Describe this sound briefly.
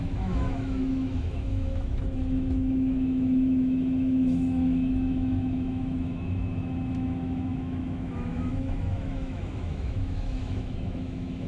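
Volvo excavator's diesel engine and hydraulics running steadily as heard inside the cab while the machine swings, digs and loads sand.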